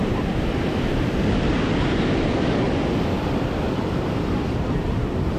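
Steady wind noise buffeting the microphone over the continuous wash of surf on a beach.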